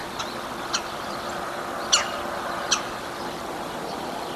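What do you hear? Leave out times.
A bird calling over and over.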